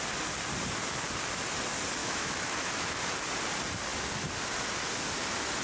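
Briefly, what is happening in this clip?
Flooded Mena Creek falls and torrential rain: a steady, loud rush of water.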